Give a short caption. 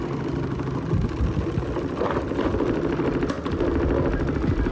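Several small electric desk fans running at once with makeshift blades: motor hum with rattling and clicking from the blades and guards.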